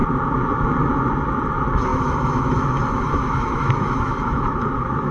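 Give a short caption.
Steady road and wind noise picked up by a camera mounted on a road bicycle riding at about 30 km/h: tyre rumble and wind on the microphone.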